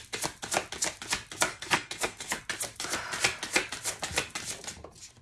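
A deck of oracle cards being shuffled by hand: a quick run of card slaps, about six a second, stopping about four and a half seconds in.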